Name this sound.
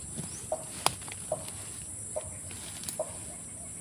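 chicken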